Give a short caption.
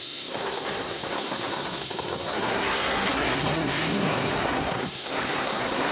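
MJX Bugs 3 quadcopter's brushless motors and propellers whining in flight, heard close up from the onboard camera, the pitch wavering as the throttle changes.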